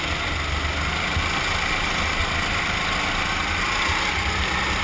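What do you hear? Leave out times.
Rental go-kart running at speed around an indoor track, heard from a camera mounted on the kart: a steady drone of motor and tyres over a low rumble.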